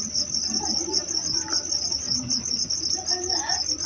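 Cricket chirping: a steady, fast-pulsing high trill that carries on without a break.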